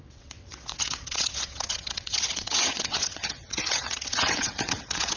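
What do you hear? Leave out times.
Foil wrapper of a Topps Chrome trading-card pack being torn open and crinkled by hand.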